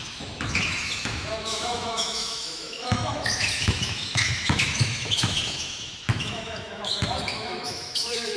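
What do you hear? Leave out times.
Basketball game in an echoing gym: a ball bouncing on the hardwood court amid players' shouts.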